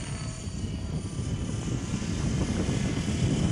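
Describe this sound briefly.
Outrage Fusion 50 radio-controlled model helicopter in flight, its rotor and motor whine gliding up and down in pitch as it manoeuvres.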